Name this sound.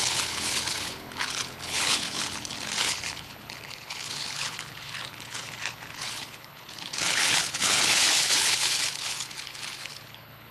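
plastic bag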